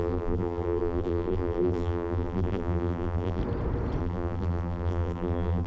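Outdoor background: a steady low rumble with a faint, continuous two-note hum, and scattered faint ticks and short chirps.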